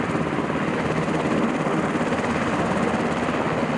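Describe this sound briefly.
A helicopter running on the ground: steady turbine and rotor noise.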